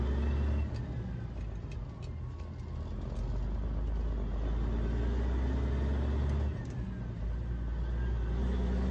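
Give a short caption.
Caterpillar 3406 diesel of a Peterbilt 359 running loud through 8-inch straight exhaust stacks.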